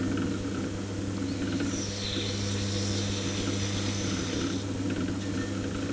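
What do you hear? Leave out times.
Electric potter's wheel motor running with a steady low hum as the wheel spins under a tea bowl being thrown.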